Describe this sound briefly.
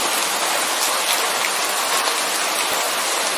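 Steady hiss of falling water with scattered light ticks of drops.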